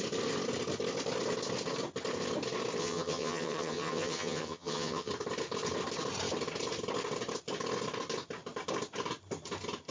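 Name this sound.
hand tools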